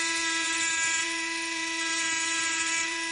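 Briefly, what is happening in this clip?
Rotary tool with a cutoff wheel whining steadily at high speed, with repeated bursts of grinding as the wheel is touched to the steel of a Leatherman Wave to take material off an edge.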